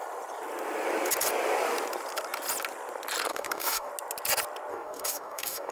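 Scattered sharp clicks and scraping of a tool and bolts being worked at a truck's underbody splash guard, with a brief swelling rush of noise about a second in.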